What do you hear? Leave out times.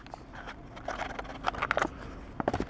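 Toy car blister packaging being torn open by hand.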